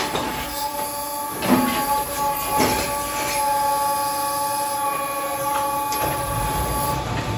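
Overhead hay crane running on its roof rails with a steady, multi-tone mechanical whine. Its grab thuds into lucerne bales and loose hay about half a second, one and a half and two and a half seconds in. A low rumble joins near the end as the boom moves.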